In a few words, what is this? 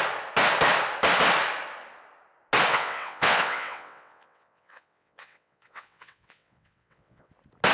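rifle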